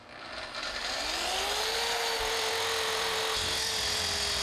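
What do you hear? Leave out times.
Kreg plunge track saw started up and spun up to speed.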